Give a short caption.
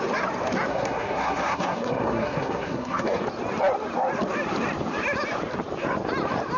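Many sled dogs barking, yipping and whining together, excited at being hooked up to run.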